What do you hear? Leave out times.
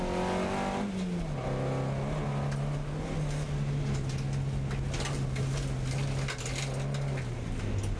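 Folkrace car's engine heard from inside the stripped cabin, running hard through a heat: the revs climb and drop again and again as the driver shifts and lifts off the throttle.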